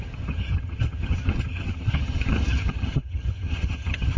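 Running footsteps across sand and into the shallow surf, each stride, about three a second, jolting the body-worn camera with a low thump, over the steady wash of breaking waves.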